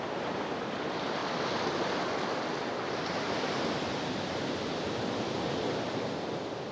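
Ocean surf: a steady rush of breaking waves that fades out near the end.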